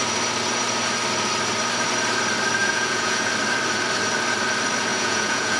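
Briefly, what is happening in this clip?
Metal lathe running steadily at speed, its motor and gearing giving a constant hum with several steady tones, while a turning tool cuts a thin metal pin; a higher whine comes and goes through it.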